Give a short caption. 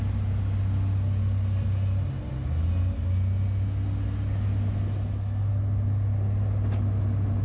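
Heavy diesel engine of a Volvo crawler excavator running steadily at working revs, the revs dipping and climbing again a few times.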